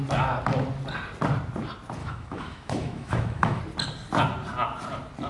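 Shoes stepping, hopping and kicking on a wooden floor in shag dance footwork: a quick, uneven run of footfalls, about two or three a second.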